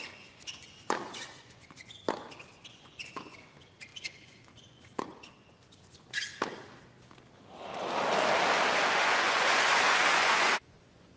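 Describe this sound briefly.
Tennis rallies.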